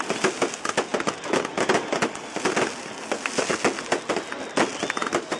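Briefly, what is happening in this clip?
Fireworks bursting overhead in a dense, rapid run of bangs and crackles, with no let-up.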